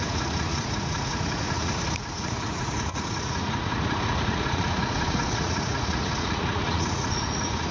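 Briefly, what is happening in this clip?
Mack dump truck's diesel engine idling steadily amid street traffic.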